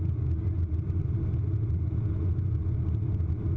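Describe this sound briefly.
Steady, deep drone of a jet airliner's engines and rushing air, heard from inside the passenger cabin during the climb after departure.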